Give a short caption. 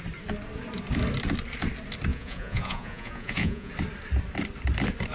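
Irregular small clicks and taps from handling tools and a laptop's bottom case during disassembly, such as a screwdriver working at the cover.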